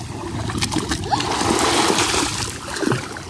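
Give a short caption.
A child diving forward into shallow water and thrashing about, with water splashing and sloshing.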